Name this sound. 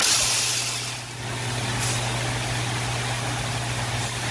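engine cranking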